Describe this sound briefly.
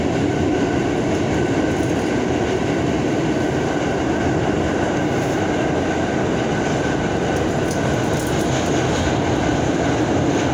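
R46 subway train running at speed through a tunnel, heard from inside the car: a steady, loud rumble of wheels on rail with a faint steady whine above it.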